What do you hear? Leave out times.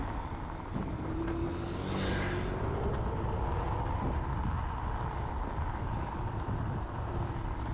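Segway GT2 electric scooter riding along.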